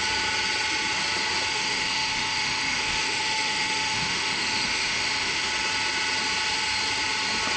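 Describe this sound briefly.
Electric water pump running steadily, a high whine with hiss, while it pushes flushing water down the borehole pipe.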